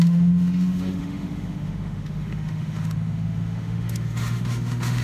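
Steady low hum of a car's idling engine heard from inside the cabin. Near the end there is a soft rustle of a paper fry carton being handled.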